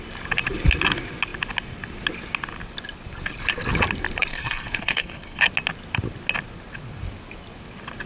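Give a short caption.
Underwater sound picked up by a camera held just below the water surface.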